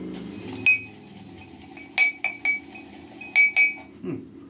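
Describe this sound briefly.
A white ceramic shaving mug clinking sharply as a shaving brush is worked in it.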